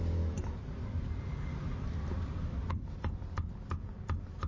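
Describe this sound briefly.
A cleaver chopping roast meat on a chopping board.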